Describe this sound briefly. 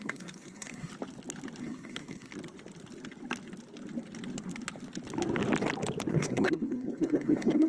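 Underwater sound picked up by a phone sealed in a waterproof housing: dull, low sloshing and gurgling of water.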